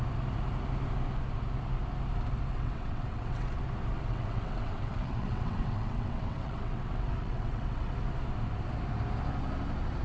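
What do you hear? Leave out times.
John Deere 6930 tractor's six-cylinder diesel engine running steadily under load while it pulls a Väderstad Cultus cultivator.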